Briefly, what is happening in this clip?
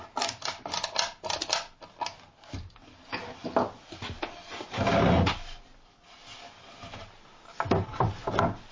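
Wood being worked by hand: irregular wooden knocks with scraping, rasping strokes between them.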